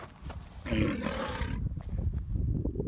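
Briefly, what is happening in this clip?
Wind buffeting a camera microphone outdoors in rain, an uneven low rumble with gusts.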